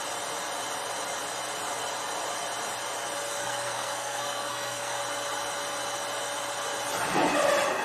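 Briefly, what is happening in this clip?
Electric balloon inflator running with a steady motor whir.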